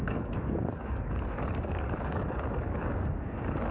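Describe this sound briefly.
Mountain bike rolling fast down a dirt trail: a steady low rush of wind on the microphone and tyre noise, with frequent clicks and clatters from the bike rattling over bumps.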